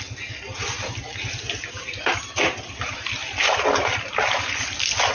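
Water sloshing and trickling as a T-shirt is squeezed and rinsed by hand in a basin, with a few sharp splashes about halfway through and again near the end.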